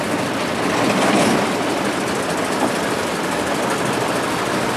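Old Büssing lorry's diesel engine running as the truck rolls slowly forward, a steady low drone with one short, sharp knock about one and a half seconds in.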